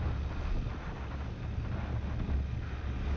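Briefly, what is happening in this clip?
Wind buffeting the microphone of a moving motorbike, with the bike's engine and road noise underneath as a steady low rumble.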